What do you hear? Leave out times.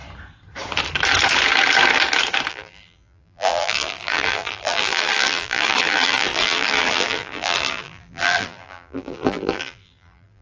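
Soaked mung beans poured into a thin plastic bottle.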